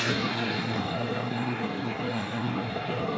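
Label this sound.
welding arc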